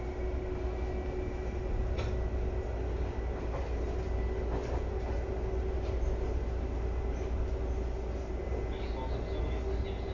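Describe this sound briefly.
Seibu 2000 series electric multiple unit running, heard from inside the car above the line breaker.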